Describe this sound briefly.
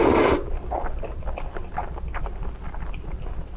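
Close-miked eating of spicy cold noodles.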